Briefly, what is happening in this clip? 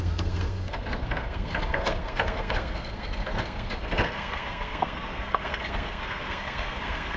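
Suzuki Vitara driving over a rough dirt track: engine running, with tyre and body noise and scattered knocks and rattles.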